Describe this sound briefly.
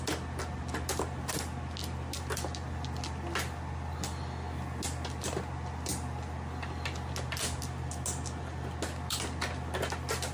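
Mahjong tiles clicking and clacking in quick, irregular succession as they are picked up, set down and knocked together on the table, over a steady low hum.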